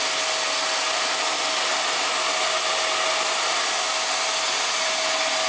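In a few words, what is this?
vacuum cleaner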